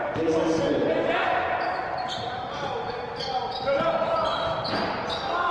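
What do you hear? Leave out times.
Live basketball play in a large gym: the ball bouncing on the hardwood court over and over, with players and coaches calling out throughout.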